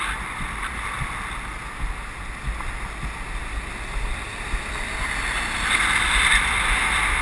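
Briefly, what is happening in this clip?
Wind rushing over a bicycle-mounted camera's microphone while riding, with low buffeting rumble and road noise.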